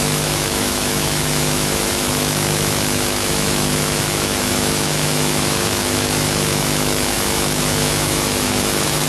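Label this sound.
recording noise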